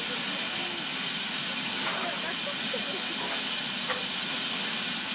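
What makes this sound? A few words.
steam locomotive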